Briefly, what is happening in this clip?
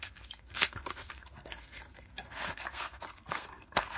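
Small cardboard toy boxes being handled and opened by hand: irregular light taps, scrapes and crinkling of cardboard and packaging, with a few sharper clicks.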